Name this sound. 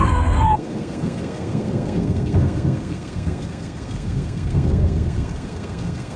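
siren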